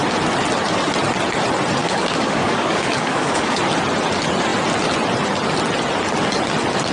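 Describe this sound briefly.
Steady rainfall: a dense hiss with many individual drops ticking sharply on a surface.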